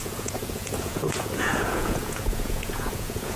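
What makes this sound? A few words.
campfire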